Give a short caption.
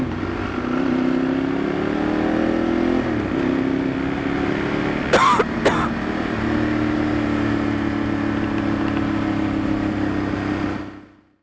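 Ducati 848 EVO's L-twin engine idling at a standstill.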